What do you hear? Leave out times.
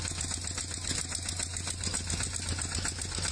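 Engine idling steadily with a fast, even chug.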